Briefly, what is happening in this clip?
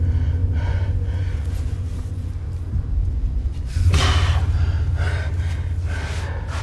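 A person gasping for breath.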